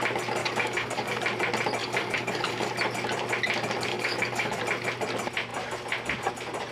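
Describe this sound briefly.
Homemade plywood pad dye machine running, its gears, belt pulley and rollers turning with a steady, dense rattle of rapid clicks.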